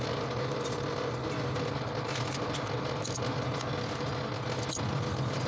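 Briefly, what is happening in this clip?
Belt-driven coil-winding machine running, winding copper wire onto a transformer bobbin, with a steady mechanical whirr.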